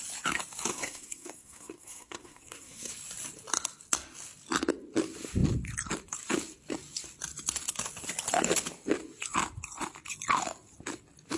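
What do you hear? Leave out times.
A person biting and crunching hard frozen ice, chewing it with a dense, irregular run of sharp cracks and crunches broken by short pauses.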